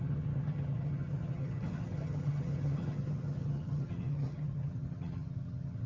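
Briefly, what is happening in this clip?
Tosa Kuroshio Railway 9640 series diesel railcar underway, its engine droning steadily.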